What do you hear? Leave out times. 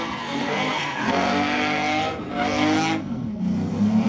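BMW E46 3 Series coupe's engine revving up and down again and again while doing donuts, its rear tyres squealing and skidding on the asphalt.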